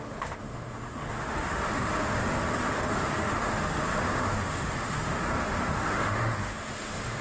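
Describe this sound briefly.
Motorboat engine running under way, with a steady rush of wind and water; the engine note shifts a few times.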